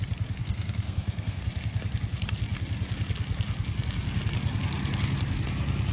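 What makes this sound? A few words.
engine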